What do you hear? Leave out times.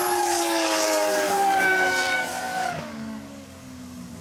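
BMW E36 328is's M52 inline-six revving hard while drifting, its pitch rising and falling repeatedly with the throttle, with tyre squeal. For the first part it is heard from inside the cabin, with a deep rumble.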